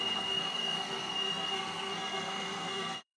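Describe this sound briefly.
Siemens marché 800 W kitchen machine's motor starting with a rising whine and running steadily, driving the whisk through cake batter.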